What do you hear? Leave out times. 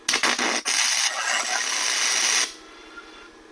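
Flux-core wire-feed welder arc: a few stuttering starts.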